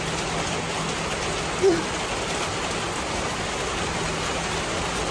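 Steady rain falling, an even hiss with no break. One short pitched sound stands out about two seconds in.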